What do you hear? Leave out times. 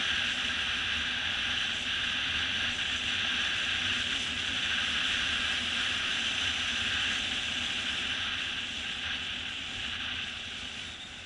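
Wind rushing over a GoPro's microphone together with the tyre roll of a mountain bike on asphalt.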